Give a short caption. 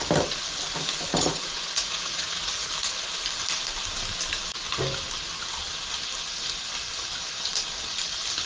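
Sliced meat sizzling on a tabletop grill pan, with chopsticks clicking against the pan as the pieces are turned.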